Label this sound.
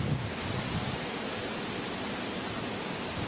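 wind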